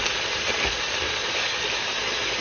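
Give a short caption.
Lido 3 hand coffee grinder driven by a Tacklife cordless screwdriver motor, its burrs grinding coffee beans with a steady gritty whirr.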